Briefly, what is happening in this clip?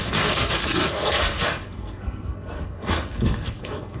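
A shepadoodle playing with rubber balls on brick pavers.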